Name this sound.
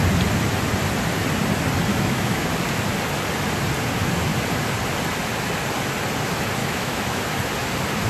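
rain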